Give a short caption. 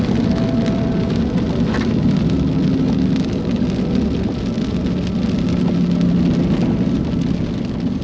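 Steady low rumble of a Ram pickup towing a caravan over a rough, wet dirt road, heard from inside the cab: tyre and road noise mixed with engine drone.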